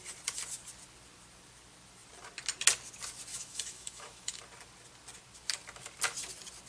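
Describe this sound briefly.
Paper handling: a strip of Glue Dots and its backing paper rustled and crinkled between fingers.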